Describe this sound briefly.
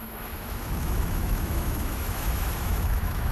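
DJI F550 hexacopter's six Propdrive 900KV brushless motors with 10x5 propellers whining, their pitch bending up and down as the throttle changes.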